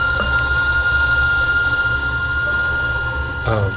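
A steady high tone held throughout, with fainter overtones above it, over a low hum. There is one sharp click about half a second in, and a short spoken "uh" near the end.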